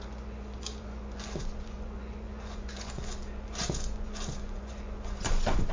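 A stainless steel bowl clattering as it is set down on the stovetop, a quick run of sharp metallic knocks about five and a half seconds in, after a few lighter knocks earlier. A steady low hum runs underneath.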